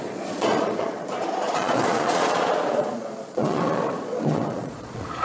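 Slaughterhouse equipment handling a pig carcass, likely the hoist and dehairing machine: a series of sudden metal bangs and clatters, about four in all. The loudest and longest comes about two seconds in, a rattling crash.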